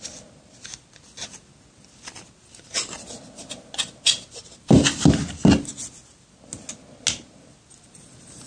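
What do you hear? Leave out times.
Plastic toy tool parts being handled: small clicks and rubs.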